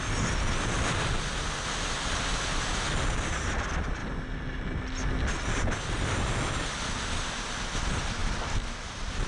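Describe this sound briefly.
Wind rushing over the onboard camera's microphone on a ParkZone T-28 Trojan electric foam RC plane in flight, swelling and fading with the gusts. A faint low steady hum from the electric motor and propeller comes and goes under it.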